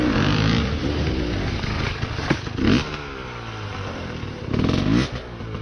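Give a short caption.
Enduro motorcycle engine revved in repeated bursts, its pitch climbing and falling again and again, as the bike is wrestled up a steep slope. Several sharp knocks come in between the revs.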